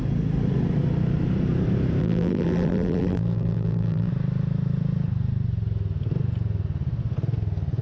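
Small single-cylinder four-stroke underbone motorcycle engine (Honda Wave RSX 110) heard while riding. It revs up for about four seconds, drops suddenly, eases off, then rises again near the end.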